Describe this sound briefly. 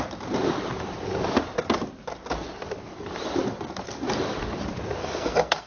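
Skateboards riding a backyard mini ramp: wheels rolling across the ramp surface, with repeated sharp clacks and knocks as trucks and boards hit the coping and the ramp.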